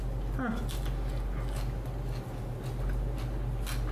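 A mouthful of crisp romaine lettuce being chewed: faint, irregular crunches over a steady low hum, with a sharper click near the end.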